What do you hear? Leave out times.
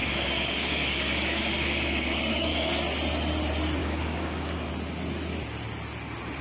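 Diesel engines running steadily with a low drone; the pitch and level shift a few times. The engines are the trucks at the paving job and the small single-cylinder diesel that drives the asphalt sprayer's pump.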